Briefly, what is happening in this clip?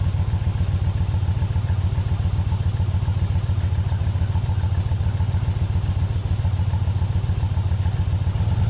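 The air-cooled V-twin of a 2008 Yamaha V-Star 1100 Classic idles steadily.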